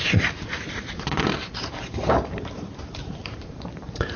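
A page of a large picture book being turned by hand: faint paper rustling in several short swishes, with a few light taps.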